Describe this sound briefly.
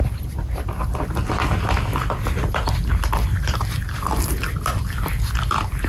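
Cavalier King Charles Spaniel mother dog crunching and chewing dry kibble: a faint, irregular run of small crunches.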